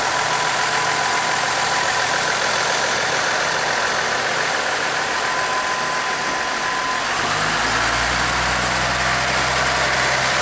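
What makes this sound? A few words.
diesel railcar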